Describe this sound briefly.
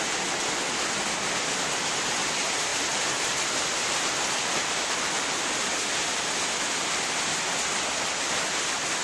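Heavy hailstorm: hailstones and rain pelting down in a dense, steady hiss.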